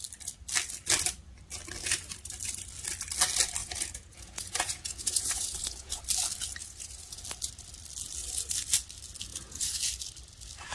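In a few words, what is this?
packaging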